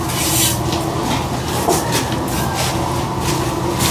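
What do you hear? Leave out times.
A few sharp knocks, three in all, with short bursts of rustling or scraping noise over a steady low hum.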